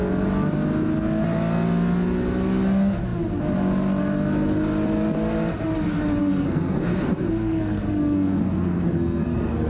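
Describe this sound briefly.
Vintage Porsche 911 race car's air-cooled flat-six heard from inside the cockpit at high revs, its pitch climbing and dropping back several times with gear changes and lifts.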